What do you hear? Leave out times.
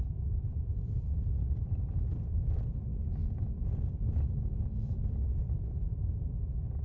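Car driving on a rough dirt road, heard from inside the cabin: a steady low rumble of engine and tyres with scattered knocks and rattles from the bumps.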